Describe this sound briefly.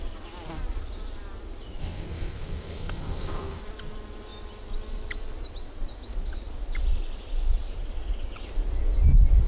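A flying insect buzzing close to the microphone.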